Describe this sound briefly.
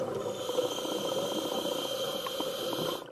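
Scuba diver's regulator breathing, heard muffled from inside an underwater camera housing.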